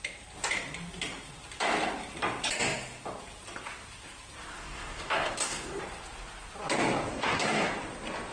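Chain pipe wrench clanking and scraping against a screw compressor's stuck spin-on oil filter as it is fitted and worked, in irregular knocks and chain rattles. The loudest bursts come about one and a half seconds in and again near the end.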